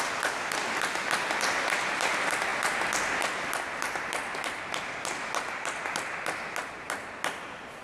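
Audience applauding, with one set of loud, close claps standing out at about three a second; the applause dies away near the end.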